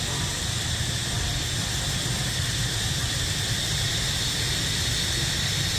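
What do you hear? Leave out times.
Steady high-pitched drone of insects calling.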